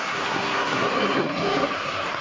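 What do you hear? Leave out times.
Steady engine noise running on loudly.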